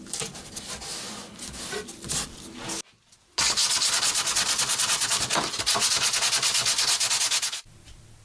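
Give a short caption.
Hand sanding wood with sandpaper: a few light taps and clicks.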